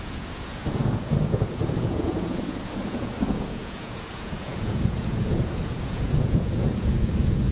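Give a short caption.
Steady rain with distant rolling thunder: low rumbles swell and fade several times over the constant rain.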